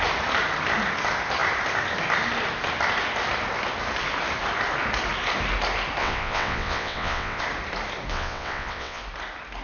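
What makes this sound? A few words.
audience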